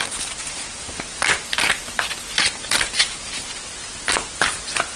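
A tarot deck being shuffled by hand: a series of irregular, quiet card snaps and clicks, the sharpest about a second in.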